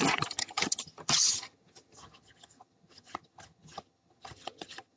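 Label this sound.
card pack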